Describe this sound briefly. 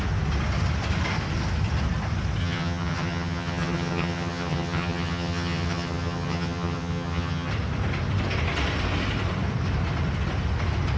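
Cabin noise of a city bus on the move in heavy rain: steady engine and road rumble under a dense hiss of rain.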